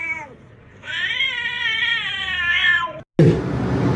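A cat giving two long, drawn-out meows that waver in pitch: the first trails off about half a second in, and the second runs for about two seconds. Near the end comes a sudden thump, followed by steady hiss.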